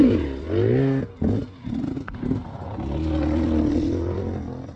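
Dirt bike engine revving in short up-and-down blips for about the first second, then running at a steady pitch.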